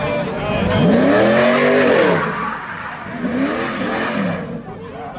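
Fourth-generation Chevrolet Camaro SS's V8 revving up and back down twice as it spins its rear tyres doing donuts, over a rush of tyre noise that stops about four and a half seconds in. Crowd voices around it.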